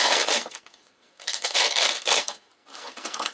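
Three loud bursts of rustling and scraping as 187 Killer protective pads and their straps are handled close to the microphone.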